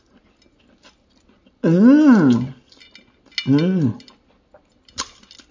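A woman chewing a mouthful of food with faint wet mouth clicks, humming "mmm" twice with her mouth closed, each hum sliding up and then down in pitch, the sound of someone enjoying what she is eating.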